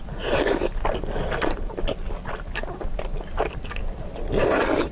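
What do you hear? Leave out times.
Close-up eating sounds: wide Chinese glass noodles being slurped and chewed.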